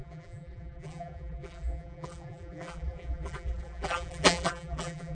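Footsteps approaching: a run of short knocks that grows louder from about one and a half seconds in, over a steady low rumble.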